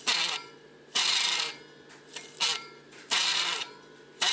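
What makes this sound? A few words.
generator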